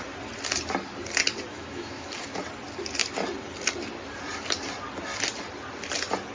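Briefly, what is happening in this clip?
Slime being kneaded and pressed by hand in a bowl, a dense crackle of many small clicks and pops.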